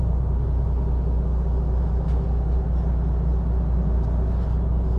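Steady low rumble of the Sunseeker 76's twin diesel engines running slowly during close-quarters manoeuvring, with a faint steady hum over it.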